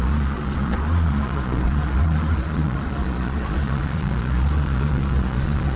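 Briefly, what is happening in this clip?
Boat engine running steadily underway: a low drone that swells and eases, with a steady rushing hiss of water and wind over it.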